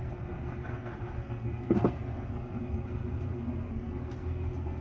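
RV slide-out room's electric motor running steadily as the room retracts, with a single clunk about two seconds in.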